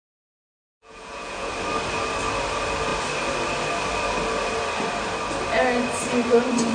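Steady whirring hum of an electric fan motor with a few steady tones in it, starting about half a second in. Faint voices and a few light clicks come in the second half.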